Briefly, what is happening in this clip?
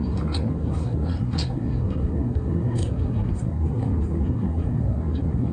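Close-miked mouth sounds of someone eating buttered, seasoned salmon: wet chewing, lip smacks, finger licking and many short sharp clicks, over a steady low hum.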